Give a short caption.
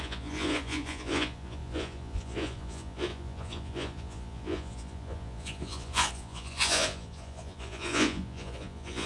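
Close-up crunching and chewing of crisp fried snacks.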